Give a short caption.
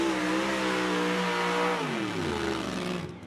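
Supercharged engine of a two-wheel-drive pulling truck at full throttle on a pull.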